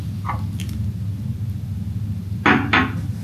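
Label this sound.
water tap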